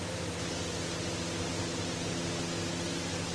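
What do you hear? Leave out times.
A steady mechanical hum under an even rushing noise, from a running fan or motor, with no change throughout.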